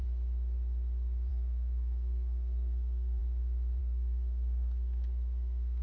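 A steady low hum with a few faint, steady higher tones above it, unchanging throughout; no other sound stands out.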